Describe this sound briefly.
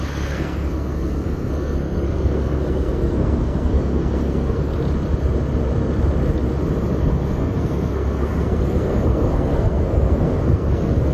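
Wind rushing over the microphone and a motorbike's engine and tyres while riding along at speed.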